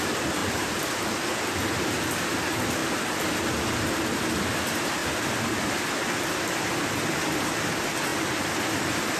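Heavy rain falling steadily, an even, unbroken rush of rain.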